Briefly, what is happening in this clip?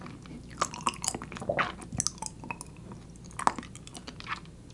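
Close-miked chewing of a mouthful of raw whole honeycomb, with many irregular clicks and smacks.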